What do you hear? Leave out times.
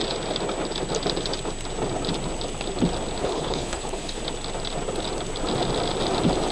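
Heavy rain pouring down onto wet, flooded asphalt, a steady dense hiss of falling water, broken by a few sharp single taps.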